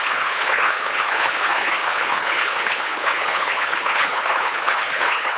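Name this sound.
applause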